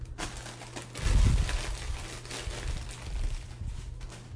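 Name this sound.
foil wrapper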